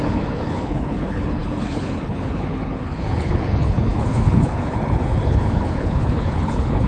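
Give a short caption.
A San Diego MTS light-rail car moving slowly out of the yard, its rumble mixed with steady road traffic noise.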